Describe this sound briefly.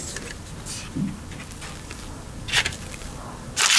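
A plastic bowl scraper spreading a light egg-white sponge batter over parchment paper.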